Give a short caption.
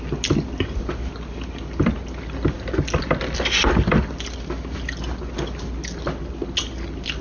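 People chewing food close to the microphone, with small mouth noises and scattered soft clicks.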